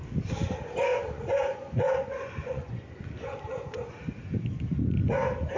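A dog barking in short, repeated barks: a cluster of three or four about a second in, then two more near the end.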